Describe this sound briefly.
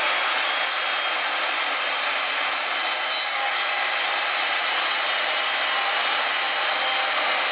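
Benchtop table saw running and ripping a long wooden board lengthwise along its edge: a loud, steady cutting noise with the motor's high whine running through it.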